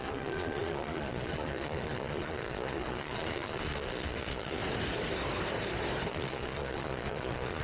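Model train running along its track, heard from a camera car riding in the train: a steady rattle of wheels on the rails.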